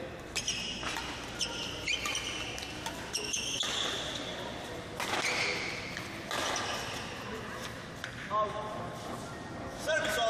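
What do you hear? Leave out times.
Badminton rally: sharp racket hits on the shuttlecock and shoes squeaking on the court floor, heard in a large hall.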